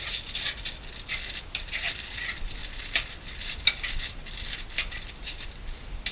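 Aluminium foil crinkling in irregular small crackles as it is handled and a knife spreads butter across it.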